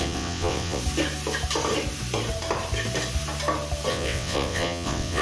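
A metal spatula stirring and scraping chopped onions frying in an aluminium pot, about two or three scrapes a second against the pot, over a steady sizzle. The onions are being sautéed soft.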